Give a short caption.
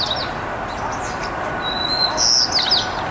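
Small songbirds chirping.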